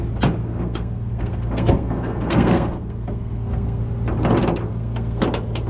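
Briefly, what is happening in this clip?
Steel tow chain and grab hooks rattling, scraping and clanking against a diamond-plate steel rollback bed as they are hooked to the truck, in a series of irregular bursts. A steady low hum runs underneath.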